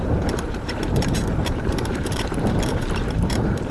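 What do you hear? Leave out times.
Mountain bike ridden over a stony gravel track: the tyres crunch over loose stones while the frame and handlebar-mounted camera rattle with every jolt.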